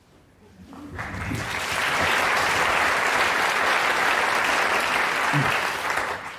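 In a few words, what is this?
audience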